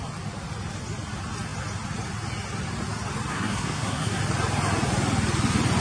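Motor vehicle approaching: a low engine rumble that grows steadily louder.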